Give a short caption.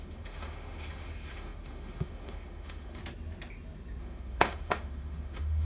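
Clicks and taps from a VHS tape case being handled.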